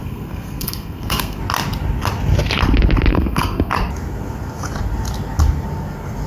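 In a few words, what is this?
computer mouse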